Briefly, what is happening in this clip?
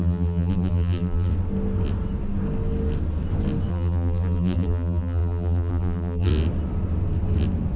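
Siemens Combino (GVB 13G) tram running along its track: a steady low rumble of wheels and running gear, with a faint tone that comes and goes and brief high-pitched noises now and then.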